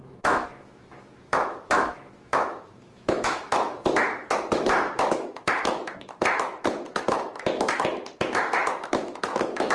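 A slow clap. Single hand claps come about a second apart, each with a short echo. From about three seconds in, more people join and the clapping speeds up into steady applause from a small group.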